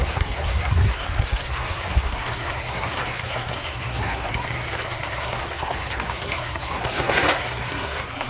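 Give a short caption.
Water running and trickling steadily into a koi pond, over a low steady rumble.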